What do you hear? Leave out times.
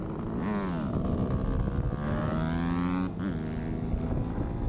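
YCF SP2 160 pit bike's small single-cylinder four-stroke engine heard from onboard, revving hard and easing off through track corners.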